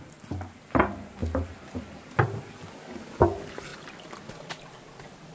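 Footsteps of a hiker walking on a trail: a run of irregular steps over the first three and a half seconds, then a pause and one more step near the end.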